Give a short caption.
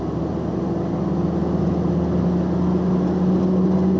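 Truck engine and road noise heard from inside the cab while driving.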